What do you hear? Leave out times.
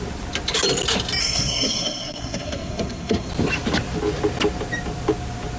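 Clicks and knocks of a payphone being handled and dialed.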